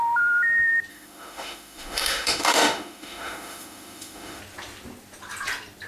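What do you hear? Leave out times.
Three rising beeps of a telephone special information tone: the signal that the call cannot be connected.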